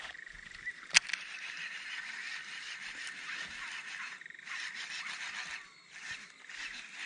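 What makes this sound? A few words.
frogs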